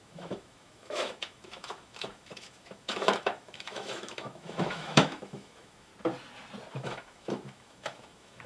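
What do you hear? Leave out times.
Rummaging in a wooden desk drawer: the drawer sliding, and objects knocking and clattering against the wood, with rustling, in irregular bursts.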